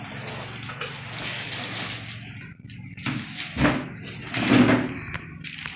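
Cardboard box flaps being pulled open and a telescope tube in a clear plastic bag being lifted out and set down, the plastic crinkling and rustling. The rustling is loudest twice, about three and a half and four and a half seconds in.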